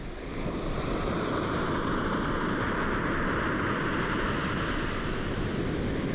Hualien City, Taiwan - Sound of the waves
Sound of the waves, Zoom H4n+Rode NT4